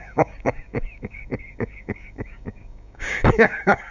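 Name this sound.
mouth clicks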